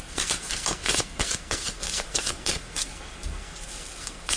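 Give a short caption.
Oracle card deck being shuffled by hand: a long, irregular run of crisp card flicks and riffles.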